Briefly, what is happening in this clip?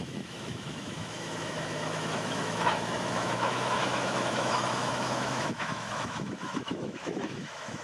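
Diesel machinery engines running.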